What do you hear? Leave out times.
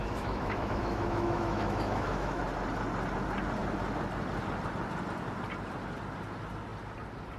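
OO gauge model Class 08 diesel shunter running slowly on the track.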